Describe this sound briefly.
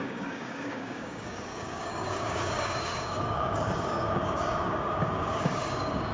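A train of passenger coaches rolling past, steel wheels on rail.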